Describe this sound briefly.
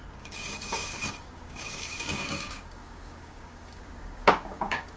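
A metal ladle stirring in a glass jar of plum syrup and knocking against the glass.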